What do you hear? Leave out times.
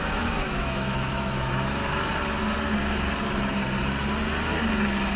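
Kawasaki JS550 stand-up jet ski's two-stroke twin-cylinder engine running under way, with the rush of water from the hull and jet.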